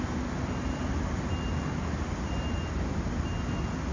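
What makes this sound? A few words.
traffic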